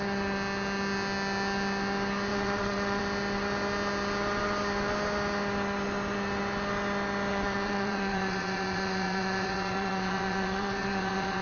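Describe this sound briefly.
Brushless outrunner electric motor (Hawking 2826, 2200 Kv) spinning a 6x4 APC pusher propeller in flight, heard up close from on board the plane. It gives a constant whine that holds a nearly steady pitch with a hiss of rushing air.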